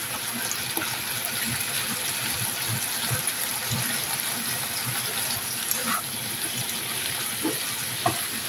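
Pork liver, onion and basil sizzling in a stone-coated pan as they are stir-fried: a steady hiss with a few light knocks of the spatula against the pan.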